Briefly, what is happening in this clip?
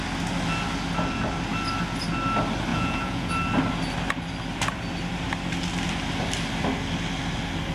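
Volvo crawler excavator's diesel engine running steadily under work while it tears down trees. Its travel alarm beeps in three short runs, and there are occasional sharp cracks and knocks.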